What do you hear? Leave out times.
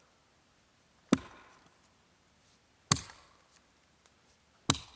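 Small axe chopping through dead branches.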